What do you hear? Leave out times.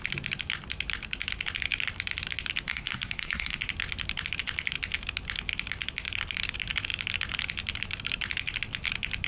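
Fast, continuous typing on a Geonworks W1-AT mechanical keyboard built plateless, with lubed SP-Star Meteor White switches and GMK Camping keycaps.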